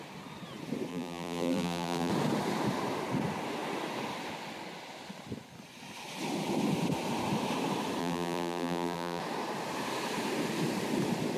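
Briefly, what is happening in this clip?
Small sea waves breaking and washing up a sandy beach.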